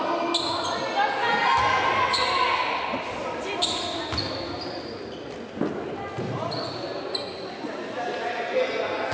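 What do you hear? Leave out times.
Basketball bouncing on a wooden gym floor, repeated knocks, with voices calling out, all echoing in a large sports hall.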